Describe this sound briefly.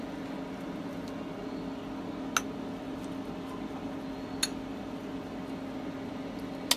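A metal spoon clinking and scraping against ceramic bowls, about a dozen sharp clinks at irregular intervals. Under them runs a steady low hum from the induction cooktop.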